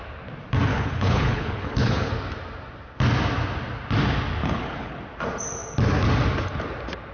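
A basketball bounced hard on a hardwood gym floor in an irregular dribbling rhythm, roughly one to two bounces a second, each bounce ringing out in the hall's echo. A short high squeak comes about five and a half seconds in.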